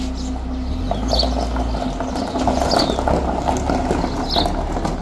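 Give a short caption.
Small birds chirping over a low steady rumble.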